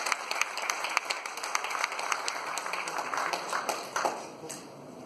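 Audience applauding with many scattered hand claps, dying away about four seconds in.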